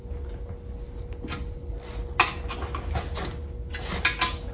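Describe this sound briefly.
Scattered metal clinks and clicks from a wrench and the Kwik-Way portable valve seat cutter's mounting bracket against a Model A Ford engine block as the bracket's hold-down nut is tightened.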